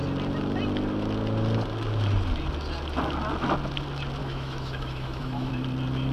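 Vehicle engine running while driving on a rain-wet road, heard from inside the cab, with a steady hiss from the tyres on wet pavement. The engine note shifts about two seconds in, then rises slowly as the vehicle picks up speed.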